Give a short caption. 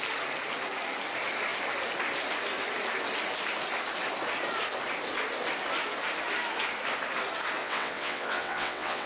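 An audience applauding: dense, steady clapping from many hands that keeps up at an even level throughout.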